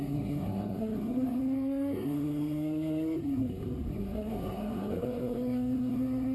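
1971 Ford XY Falcon GT replica's engine heard from inside the cabin under hard acceleration on a rally stage, rising in pitch for about three and a half seconds. A quick upshift drops the pitch, then it holds a nearly steady pitch before a brief lift near the end.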